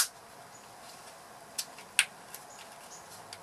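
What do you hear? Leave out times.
Scattered sharp clicks and taps of a plastic engine-ECU wiring-harness connector being handled and its housing parts snapped together.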